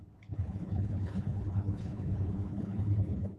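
A low, steady rumble with a faint constant hum over it, starting about half a second in and cutting off abruptly shortly before the end.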